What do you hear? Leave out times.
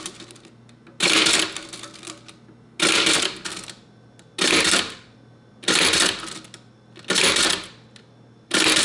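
Toshiba BW-2112 Japanese index typewriter printing characters one at a time.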